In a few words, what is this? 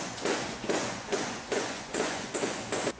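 jump rope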